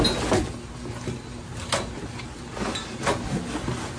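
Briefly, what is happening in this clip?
Cardboard boxes rubbing and knocking together as a beer-tower box is slid up and out of its brown outer shipping carton: irregular scrapes and a dozen or so sharp knocks.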